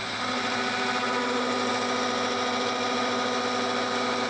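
Metal lathe turning a chrome-plated hydraulic cylinder rod with a cutting insert in the cut: a steady whine made of several tones that grows louder about half a second in and then holds. The hard chrome plating is dulling the cheap insert.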